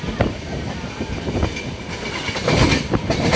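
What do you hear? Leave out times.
Express passenger train running at speed, heard from a coach doorway: the wheels rumble on the rails and clack irregularly over rail joints.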